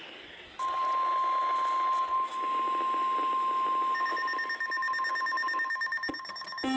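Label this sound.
weather radio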